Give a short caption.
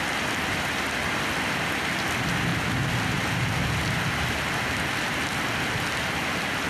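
Steady heavy rain.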